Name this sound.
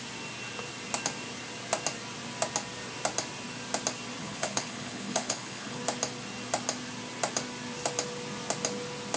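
computer mouse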